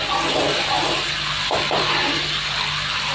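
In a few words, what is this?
ghee sizzling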